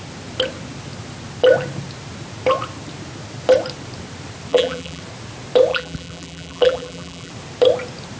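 Water dripping from a tap into a washbasin, one drop about every second, each a short plink with a little ringing tone.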